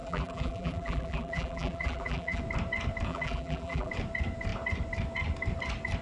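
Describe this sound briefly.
Motorised treadmill running with a steady whine while a pit bull trots on the belt, its paws striking in a quick, even rhythm, with the dog's panting.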